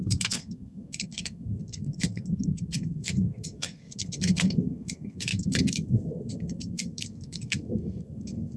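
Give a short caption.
Wood campfire burning, crackling and popping in irregular sharp snaps over a low rumble of the flames.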